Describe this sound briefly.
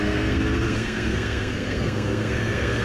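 Sport motorcycle engine heard from on the bike while riding, its pitch rising and falling several times as the rider accelerates and eases off through the gears, over a steady low rumble.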